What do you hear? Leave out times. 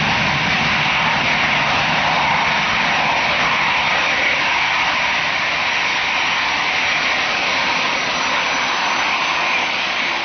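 Boeing 757-200 jet airliner's two engines at high power on its takeoff roll: a loud, steady rush of jet noise with a high whine running through it.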